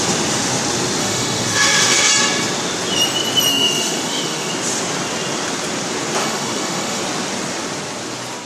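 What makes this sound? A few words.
light rail train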